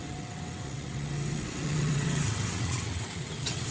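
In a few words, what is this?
crossing bell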